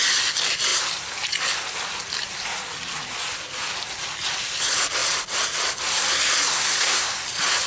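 Sponge float rubbing wet cement repair mortar into a pitted concrete step, in continuous back-and-forth strokes, as the mortar fills the surface holes.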